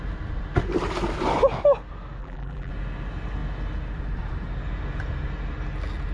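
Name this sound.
water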